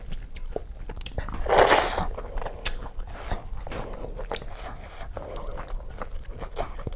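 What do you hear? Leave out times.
Close-miked wet chewing and lip smacking of a person eating fufu with slimy okra soup and mackerel by hand, with fingers going into the mouth. Small wet clicks run throughout, with four louder smacks spread through.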